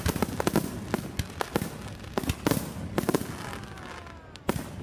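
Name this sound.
fireworks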